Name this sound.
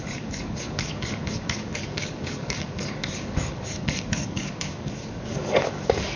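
fuel injector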